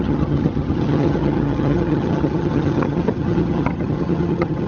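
Fishing boat's engine running at a steady hum, with the wash of water around the hull and a few light clicks in the second half.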